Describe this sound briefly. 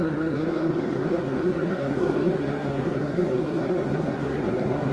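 A boat's engine runs with a steady drone, heard from aboard. Its pitch steps a little a few times.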